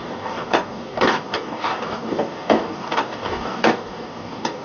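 Plastic trim being bent and pressed into place on a Miele S8 cylinder vacuum cleaner's body: irregular small plastic clicks and taps, about ten in all.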